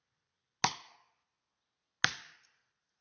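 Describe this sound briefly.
Felling wedges being driven into the cut of a tree that leans back against the felling direction.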